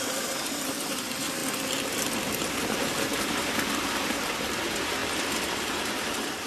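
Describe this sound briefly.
OO-gauge Hornby Black 9F model steam locomotive with a tender-mounted motor running, its motor humming and the wheels of its long train of coal wagons rattling over the track joints.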